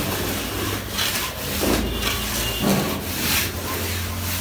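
A plastering float rubbed back and forth over fresh cement plaster on a concrete beam, smoothing and cleaning the surface. It makes a series of rasping strokes, roughly one a second.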